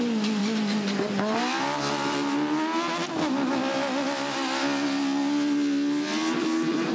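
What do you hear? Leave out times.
Racing crosskart engines revving hard, the pitch climbing and dropping again and again with throttle and gear changes as the karts slide through dirt corners.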